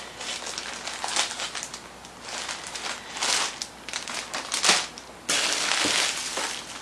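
Thin plastic bag crinkling and rustling as it is handled, in irregular bursts, turning into a denser, continuous rustle from about five seconds in.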